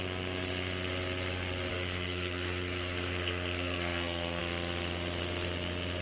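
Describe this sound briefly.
Paramotor engine running steadily.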